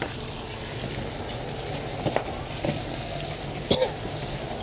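Steady crackling hiss with a few light clicks and knocks as small fresh chillies are handled and scooped out of a cardboard box with a metal colander.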